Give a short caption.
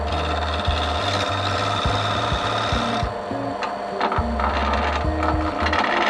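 A wood lathe spinning a teak blank while a roughing gouge cuts into it: a continuous scraping, rasping cut of the tool on the wood over the running lathe.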